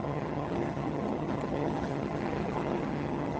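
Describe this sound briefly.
JR 185-series electric multiple unit heard from inside the driver's cab while running at speed: steady, loud motor and wheel-on-rail noise.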